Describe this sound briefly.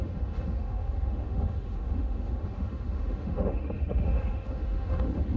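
Wind buffeting the microphone on a ferry's open deck, a steady low rumble.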